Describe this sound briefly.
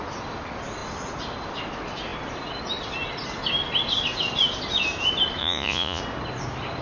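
Indian ringneck (rose-ringed) parakeet calling.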